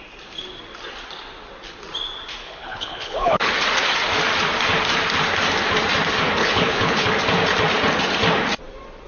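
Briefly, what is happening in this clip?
Two table tennis rallies.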